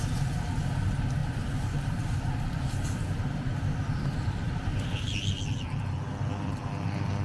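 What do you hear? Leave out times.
A fish fillet frying in oil in a pan: a steady sizzle over a low, steady rumble.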